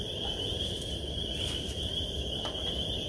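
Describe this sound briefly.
Liquid-fuel backpacking stove burning steadily after its priming burn, a low even rush, under a steady high-pitched chirping chorus, with a few faint clicks.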